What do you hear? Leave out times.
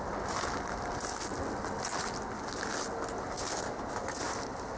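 Footsteps crunching on gravel: an uneven run of short crackles and crunches over a low rumble.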